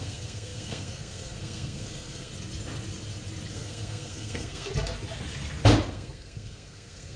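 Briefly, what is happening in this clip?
Kitchen tap running into a stainless-steel sink while a metal pot is handled under the stream, with about six sharp clanks as the pot knocks against the sink.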